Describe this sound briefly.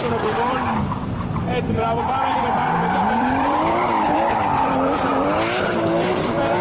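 Drift car's engine revving up and down over and over, with tyres squealing and skidding as the car slides through the corners.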